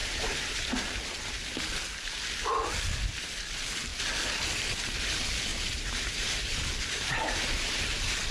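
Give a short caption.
Tyres of a rigid steel Marin Muirwoods bike rolling fast over a trail thick with dry fallen leaves: a steady crackling rush, with low thumps and rattles as the unsuspended bike hits bumps and roots. Wind buffets the microphone, and a few short squeaks stand out now and then.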